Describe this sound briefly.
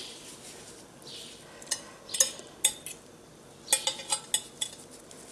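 Metal fork and knife clinking and scraping against a plate while cutting and serving noodles.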